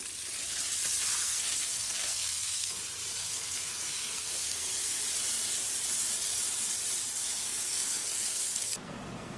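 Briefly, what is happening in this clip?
Garden hose spray hitting an air-conditioner condenser coil: a loud, steady hiss of water spattering on the metal fins as the clogged coil is washed clean.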